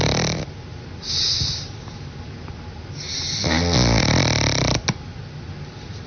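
Pug snoring in its sleep: three wheezy snores, a short one in the middle and the longest about three to five seconds in.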